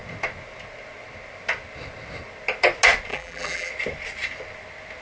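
Plastic snap-fit clips of an Xbox One case clicking as the cover is pried off by hand: scattered light clicks, the loudest a sharp snap about two and a half seconds in, followed by a few faint ticks.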